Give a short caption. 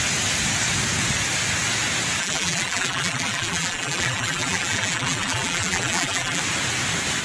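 Heavy typhoon rain pouring steadily.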